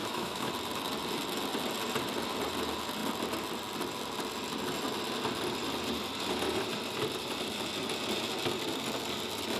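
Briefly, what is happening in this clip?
Homemade cement mixer running under a treadmill motor: the 55-gallon plastic drum turning on its chain and belt drive, giving a steady mechanical clatter and rattle with a faint steady whine.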